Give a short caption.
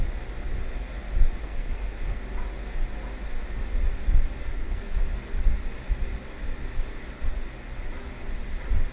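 Steady background noise: a low, uneven rumble under an even hiss, with no distinct events.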